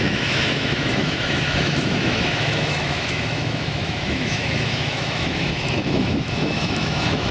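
A towboat's diesel engines running hard as it pushes a heavy barge tow upstream: a steady low drone, the engines laboring under the load.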